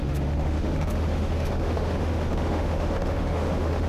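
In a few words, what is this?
airplane engine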